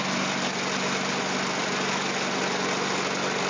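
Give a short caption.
1991 Tecumseh 4 HP single-cylinder engine on a Craftsman Eager-1 push mower running at a steady speed. It runs on its own after its carburetor and fuel tank were cleaned.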